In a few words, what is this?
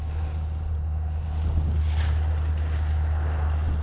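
locomotive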